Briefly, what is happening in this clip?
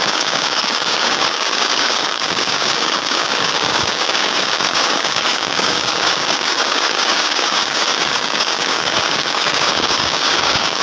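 Steady rain falling, a dense even hiss with a fine crackle of drops.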